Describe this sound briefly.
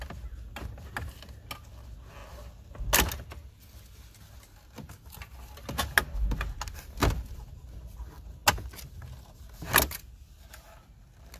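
Plastic centre console trim and cup holder assembly being worked loose and lifted out: a string of sharp plastic clicks and knocks as clips let go and parts bump.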